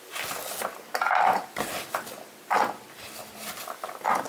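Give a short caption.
Diced guava pieces being scooped by hand off a wooden chopping board and dropped onto a plate: a run of short, irregular clatters and scrapes.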